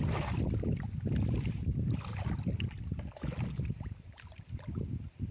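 Bare feet squelching and sloshing through shallow watery mud in uneven bursts, with wind rumbling on the microphone.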